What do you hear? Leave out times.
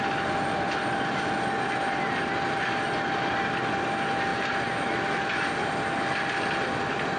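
Steady airport apron noise: a constant mechanical hum with a steady high whine, and a few faint clicks.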